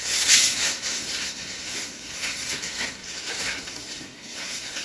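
Thin plastic sheeting and brown paper crinkling and rustling in soft, irregular bursts as they are pulled tight and pressed up against the ceiling.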